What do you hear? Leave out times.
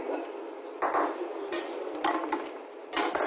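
Steel slotted spoon clinking and scraping against a small cast-iron kadhai as a puffed puri is lifted out of the hot oil, over the steady hiss of frying oil.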